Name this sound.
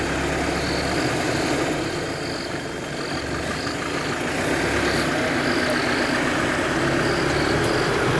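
frog chorus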